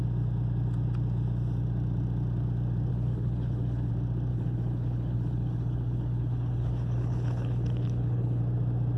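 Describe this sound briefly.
Semi truck's diesel engine idling steadily, heard from inside the cab, a constant low hum. The idle speed holds at about 700 rpm and does not rise while the cruise-control buttons are pressed: the raised-idle override is locked out on this truck.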